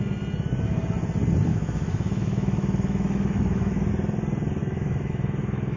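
Radio-controlled model airplane engine running in flight: a steady drone with a faint higher whine.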